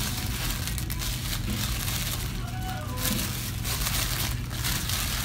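Crinkling and rustling of a thin green plastic bag being crumpled and worked in the hands, irregular crackles over a steady low hum.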